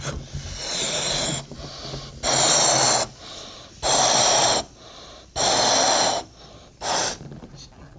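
A man blowing hard through a sports-drink bottle's plastic pull-top spout to inflate a rubber balloon: five forceful breaths, the first softer, each about a second long or less, with quick breaths drawn in between.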